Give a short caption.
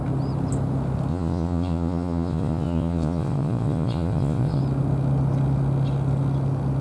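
Harbour ambience: a steady low mechanical hum.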